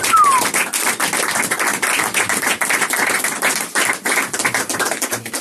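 Small audience applauding in a small room, with a short falling whistle near the start; the clapping cuts off suddenly near the end.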